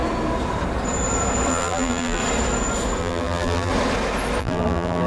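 Engine and road noise inside a tourist van's cabin as it drives along a rough mountain road, a steady rumble that drops out briefly about four and a half seconds in.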